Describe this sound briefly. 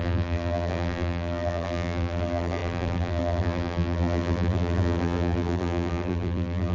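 Freight cars of a long mixed freight train rolling steadily past: a continuous rumble and clatter of steel wheels on the rails.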